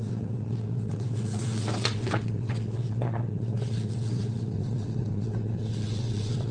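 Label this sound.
paper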